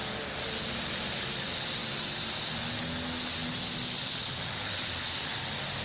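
Several demolition derby cars' engines running and revving together, loud and continuous.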